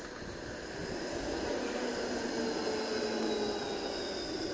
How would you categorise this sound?
Soundscapes > Urban